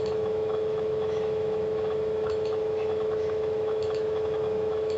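A steady background hum, one even tone with fainter overtones, with a few faint clicks scattered through it.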